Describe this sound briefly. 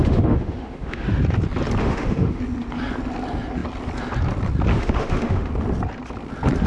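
Electric mountain bike ridden fast down a dirt singletrack: wind buffeting the microphone over tyre noise on dirt, with the bike clattering and knocking over bumps throughout.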